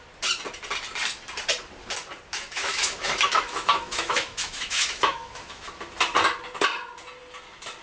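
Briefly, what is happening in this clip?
Irregular metallic clicks and clinks from a road bike's rear wheel, chain and Ultegra drivetrain as the rear wheel is fitted into the frame and the chain and crank are handled.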